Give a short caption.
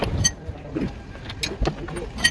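Steel hand tools (breaker bar, sockets and extensions) clinking and clattering against each other and the paving stones: scattered sharp metal clicks.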